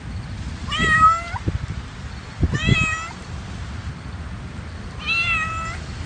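Domestic cat meowing three times, short calls about two seconds apart.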